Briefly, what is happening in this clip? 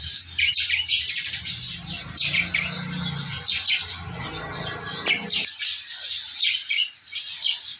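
Many short, high-pitched chirps from small calling animals, overlapping and continuous.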